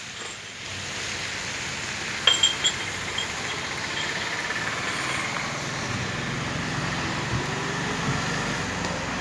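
Steady noise of a vehicle riding along a wet road: engine and road noise, with a few short sharp rattles about two seconds in. It cuts off abruptly near the end.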